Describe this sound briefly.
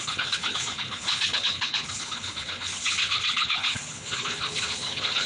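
A chorus of frogs calling with fast pulsed calls, going on throughout.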